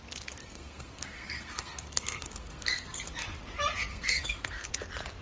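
Sulphur-crested cockatoos feeding with their beaks in hand-held plastic pots: a run of quick irregular clicks and taps, with a few short soft calls between about two and a half and four and a half seconds in.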